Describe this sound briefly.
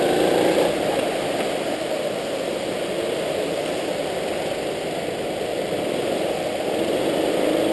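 Go-kart engine running flat out on a lap, its revs rising and falling again and again as the kart accelerates along the straights and slows for the corners.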